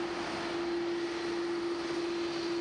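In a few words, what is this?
jet airliner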